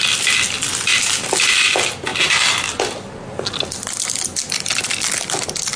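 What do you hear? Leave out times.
Small hard candies clattering out of a plastic packet into a clear plastic bowl.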